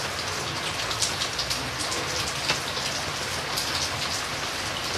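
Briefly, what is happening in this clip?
Steady rain falling on standing water and wet ground: an even patter of drops with many small sharp ticks.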